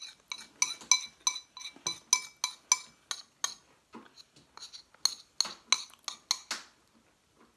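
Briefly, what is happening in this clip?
Metal spoons clinking and scraping against bowls while eating ice cream, with soft chewing. A few single ringing clinks come first.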